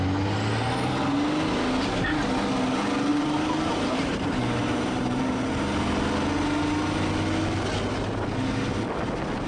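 Dodge Ram pickup's engine under hard acceleration, heard from inside the cab: its pitch climbs, drops back at a gear change, and climbs again several times as the truck pulls through the gears.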